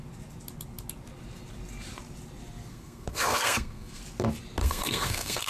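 Plastic shrink wrap being torn off a cardboard trading-card hobby box. After a quiet start, one short rip comes about three seconds in, followed by a few sharp clicks and rubbing of plastic against cardboard.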